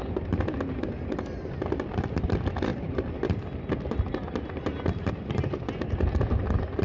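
Aerial fireworks bursting in quick succession: a dense, unbroken run of bangs and crackles, several a second.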